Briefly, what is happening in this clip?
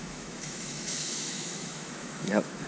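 Sandhill crane breast and thigh meat sizzling on a gas grill grate, a steady hiss.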